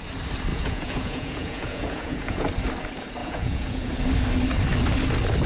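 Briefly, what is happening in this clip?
Mountain bike ride on a dirt trail: tyres rolling and rattling over the ground, with wind on the microphone.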